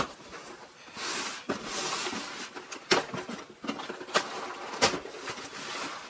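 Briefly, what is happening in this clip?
A cardboard shipping box being opened by hand: the packing tape along the seam is slit and the flaps pulled open, giving irregular scrapes, rubs and sharp knocks of cardboard. Crumpled packing paper rustles as the box opens.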